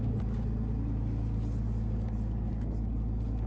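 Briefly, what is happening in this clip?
A fishing boat's engine running with a steady low drone, with scattered footsteps and light knocks on the metal stair grating and deck.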